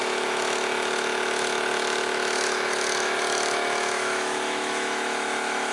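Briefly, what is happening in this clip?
Vertical milling machine running a dovetail cutter along a cast iron gib under power feed. The cut gives a steady machine whine made of several held tones, which shift slightly a few times.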